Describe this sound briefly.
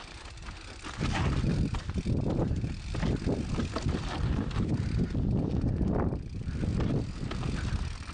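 Rocky Mountain 790 MSL mountain bike rolling fast down a rocky dirt trail: tyres crunching over dirt and stones, with frequent knocks and rattles from the bike as it hits rocks, over a continuous low rumble.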